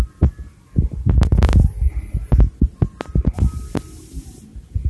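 Irregular low thumps and scattered clicks of handling noise on a handheld recorder's microphone as it is moved.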